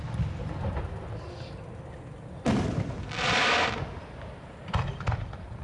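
Aerial fireworks shells bursting with rumbling echoes. A loud bang comes about two and a half seconds in, followed by a short hiss, and two sharper bangs follow close together about five seconds in.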